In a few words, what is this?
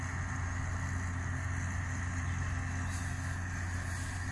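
tractor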